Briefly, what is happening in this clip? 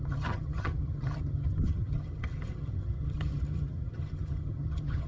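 Plastic clicks and knocks of a blue water-filter housing and its cartridge being handled and screwed together, over a steady low hum.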